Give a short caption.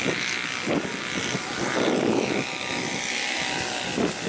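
Engine and propeller of a radio-controlled model biplane running steadily as it takes off and climbs away. Gusts of wind on the microphone sound several times.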